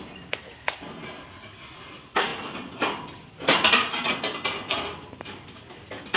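Intermittent metallic clanks and rattles of steel pipe trusses and a hand chain block being worked during hoisting. There are two sharp clicks about half a second in, then louder clattering knocks around two and a half and three and a half seconds in and again near the end.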